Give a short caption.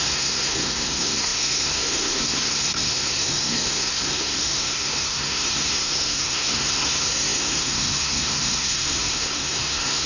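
Chestnuts roasting on a wire grill over glowing charcoal in a hibachi: a steady sizzling hiss with a few faint ticks.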